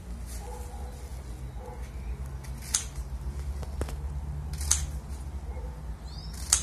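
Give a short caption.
Scissors snipping through a folded newspaper strip, cutting it into small pieces.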